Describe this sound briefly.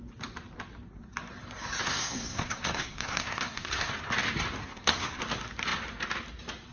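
Plastic screen-protector film being peeled and smoothed by hand on an iPad Pro's screen: crinkling and peeling hiss with many small taps and clicks.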